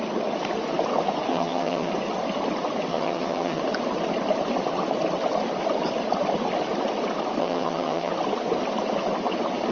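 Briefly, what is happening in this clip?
Steady rush of running water, even and unbroken throughout.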